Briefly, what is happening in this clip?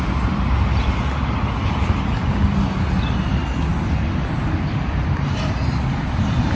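Steady low rumble of wind buffeting a phone's microphone while moving outdoors.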